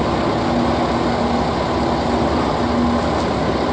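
Diesel railcar's engine idling as a steady low rumble with a faint hum while the car turns slowly on a turntable.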